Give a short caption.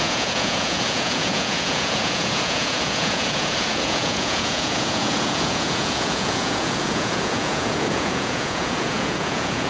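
River whitewater rushing through a narrow rock canyon below.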